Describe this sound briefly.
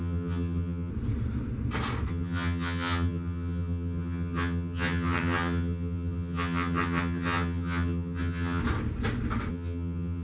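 A steady low machine hum runs throughout.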